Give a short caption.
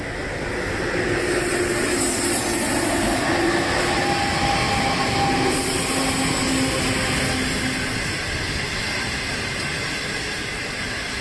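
A locomotive-hauled China Railway passenger train of green coaches passing close by, its wheels on the rails making a steady rushing rumble.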